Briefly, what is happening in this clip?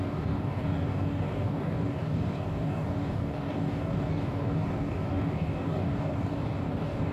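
Scania OmniCity double-decker bus engine running steadily under way, heard from inside the passenger saloon as an even drone over road noise.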